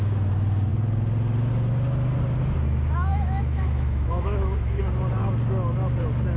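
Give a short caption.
Honda Talon side-by-side's parallel-twin engine running steadily under way, with tyre and wind noise, heard from on board.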